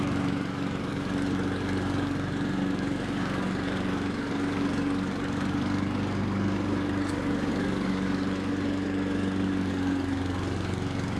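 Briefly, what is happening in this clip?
Honda HRR216 walk-behind lawn mower's single-cylinder engine running steadily while mowing grass.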